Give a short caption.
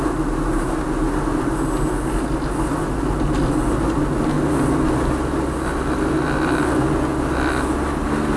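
Steady road noise inside a moving car.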